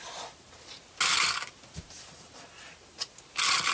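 Small plastic sewing clips being fastened onto the edges of layered cotton fabric: two short scraping rustles, one a little past a second in and one near the end, with a faint click between them.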